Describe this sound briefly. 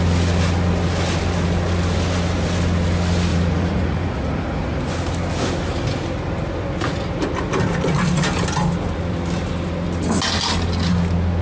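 Scrap metal clanking and clattering as it is shifted by hand, with scattered sharp knocks.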